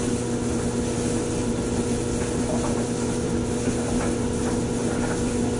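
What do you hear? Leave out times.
Steady machine hum at a constant low pitch, unchanging throughout.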